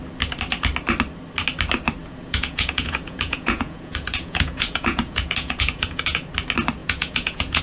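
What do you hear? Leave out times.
Typing on an E-White Prophet 60% mechanical keyboard with lubed Alpaca v2 linear switches on a polypropylene plate.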